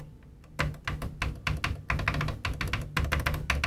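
Tactile switches under the Sound Color FX push buttons of a Pioneer DJM-800 DJ mixer clicking as they are pressed over and over. After a single click, a quick run of small clicks starts about a second in. The audible clicks show that these switches are working.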